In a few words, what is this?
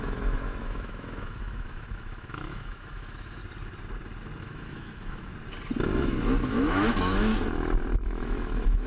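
motorcycle engine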